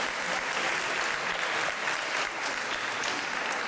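Audience applauding: many people clapping together in a hall, tapering off near the end.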